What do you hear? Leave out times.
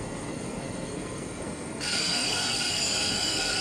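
Automated guided vehicle hauling a loaded bathtub cart across a factory floor.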